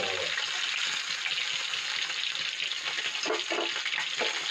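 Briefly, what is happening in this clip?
Fish sizzling steadily as it fries in hot oil in a kadai.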